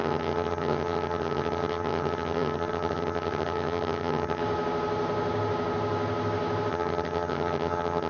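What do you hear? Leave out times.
1972 Weiler Matador SV lathe switched on with a click.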